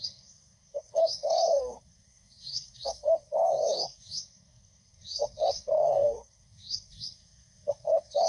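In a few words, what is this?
dove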